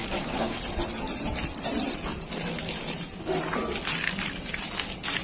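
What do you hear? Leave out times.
Jet of water from a hose spraying and splashing onto a tractor's bodywork and tyres.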